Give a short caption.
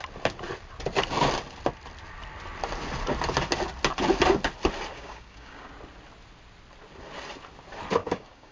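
Irregular knocks, scrapes and clatter of old objects being moved and handled among cluttered shelves.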